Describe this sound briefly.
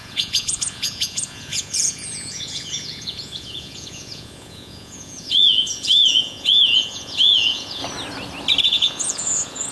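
Songbirds singing and chirping, with runs of quick repeated notes, slurred whistles and short trills overlapping throughout.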